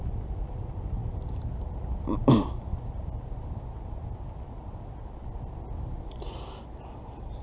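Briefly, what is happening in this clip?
Low steady rumble of wind on the microphone.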